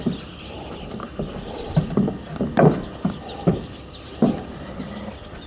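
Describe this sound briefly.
Distant, irregular knocks and clunks of roof work.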